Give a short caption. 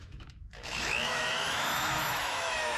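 Electric drill run against a hardened broken bolt, the bit spinning without biting into it. The motor whine sags.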